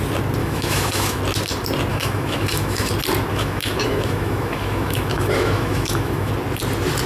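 Black plastic spoon scooping and stirring fried rice in an aluminium foil tray: a run of sharp clicks and crinkly scrapes starting about half a second in, a few more later, over a steady low hum.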